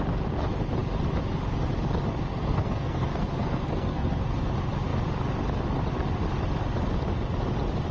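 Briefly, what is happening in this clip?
Royal Enfield Classic's single-cylinder engine and exhaust running steadily at cruising speed, heard from a handlebar-mounted camera, with wind rush over the microphone.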